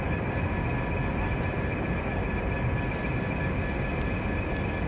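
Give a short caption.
Diesel locomotive running steadily: a low engine rumble with a faint steady high whine over it.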